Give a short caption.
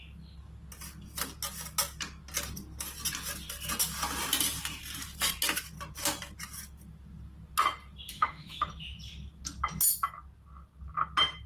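A metal utensil clinking and scraping against an aluminium steamer tray as steamed siu mai are lifted off it. The clinks are scattered.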